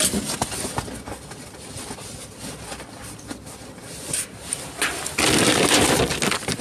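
Plastic bags and packaging rustling and crinkling as rubbish is rummaged through by hand: a few light knocks and faint rustles at first, then loud crinkling for the last couple of seconds.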